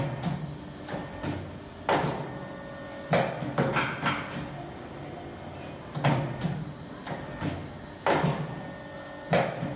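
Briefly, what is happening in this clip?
Automatic steel wire bending and forming machine cycling.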